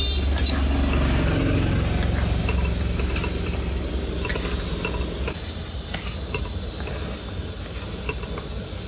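Milky sev bhaji gravy boiling in a steel kadhai, bubbling steadily, with a few sharp taps of a steel spatula against the pan.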